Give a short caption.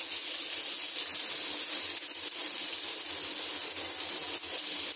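Cooking oil heating in a steel kadai on a gas burner, crackling and spitting irregularly.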